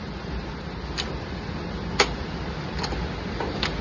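About half a dozen light metallic clicks and knocks from handling a Sipahi bullpup 12-gauge shotgun at the bench, the sharpest about two seconds in, over a steady background hum.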